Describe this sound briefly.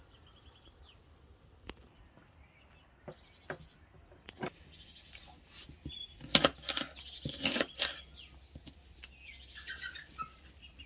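Rural outdoor ambience with small birds chirping, broken by two clusters of sharp knocks and clatter.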